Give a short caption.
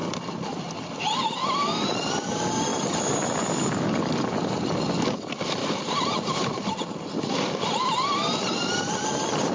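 Radio-controlled car driving over pavement and gravel: the motor whines, rising in pitch as it speeds up and falling as it slows, several times over, above a steady rumble of tyres on the rough surface.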